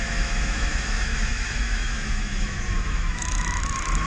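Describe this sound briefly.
BMW E36 328is's straight-six engine heard from inside the cabin at speed on track, over heavy road and wind noise.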